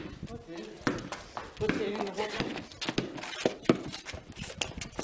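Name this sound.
basketball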